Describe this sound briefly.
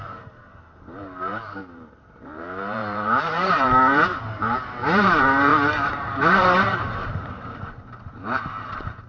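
Husqvarna 125 TE two-stroke dirt bike engine heard from on board while riding a dirt track. It revs up and drops back over and over as the throttle is opened and shut, with the pitch climbing through each run and brief quieter lulls when the rider backs off.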